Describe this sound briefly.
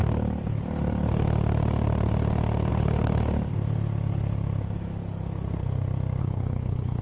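Honda CB350 H'ness single-cylinder engine running steadily under way, heard from the rider's seat.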